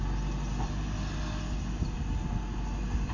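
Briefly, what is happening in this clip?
Diesel engine of a JCB backhoe loader running steadily at work, with a couple of faint knocks.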